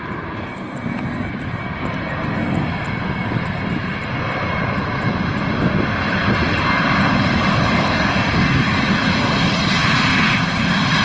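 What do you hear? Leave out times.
Airbus A320-family twinjet airliner's engines during the landing roll, a roar with a whining fan tone.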